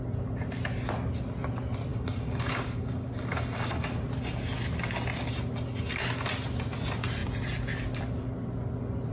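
Paper rustling as the pages of a handmade folded card are handled and turned, with a few sharp crackles, the loudest about six seconds in. A steady low room hum lies underneath.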